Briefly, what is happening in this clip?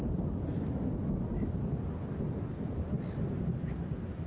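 Wind buffeting a camcorder microphone.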